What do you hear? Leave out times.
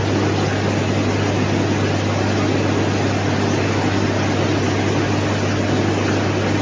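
Aquarium air pump running with a steady low hum, under an even hiss of air bubbling through sponge filters.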